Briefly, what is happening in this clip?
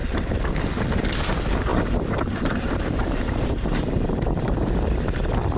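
Wind buffeting the microphone, mixed with the steady rattle and frequent sharp knocks of a mountain bike riding fast over rough, rooty trail.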